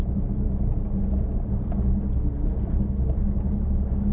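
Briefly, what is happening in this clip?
Jeep Wrangler engine running at a steady low speed while driving a rough dirt track, with a few light knocks along the way.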